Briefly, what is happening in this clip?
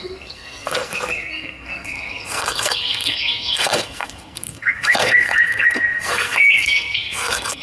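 Birds chirping on and off in short, high, gliding calls.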